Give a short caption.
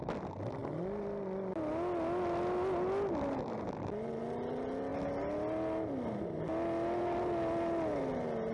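Demolition derby car's engine, running through open exhaust pipes that stick straight up out of the hood, revving up and falling back again and again.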